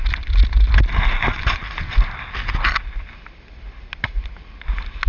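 Wind buffeting the microphone, with a rush of noise for about two seconds from about a second in and a few sharp knocks scattered through.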